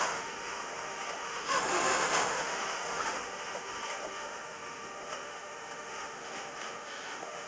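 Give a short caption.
Komatsu hydraulic excavator running through a demolition, with concrete and debris crashing down a handful of times over a steady din.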